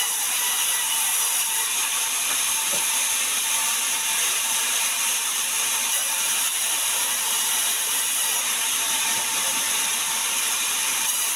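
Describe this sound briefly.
Large vertical band saw of a sawmill running and cutting through logs, a steady loud noise with a faint high whine held throughout.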